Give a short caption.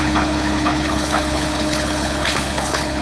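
Excavator's diesel engine and hydraulics running steadily under load as the bucket pushes into a bamboo root clump.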